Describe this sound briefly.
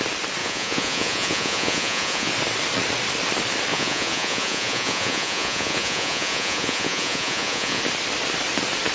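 Steady rain pattering onto standing floodwater and the leaves of an overhanging shrub: a dense, even hiss of countless drops.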